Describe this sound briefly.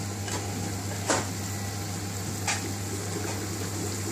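A pan of tarka dal bubbling at a near boil on a gas stove: a steady rushing, bubbling noise over a constant low hum, with a few light clicks of the metal ladle against the aluminium pan.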